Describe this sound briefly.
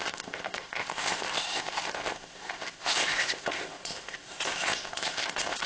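Clear plastic blister packaging being crinkled, torn and handled: irregular bursts of crackling and rustling.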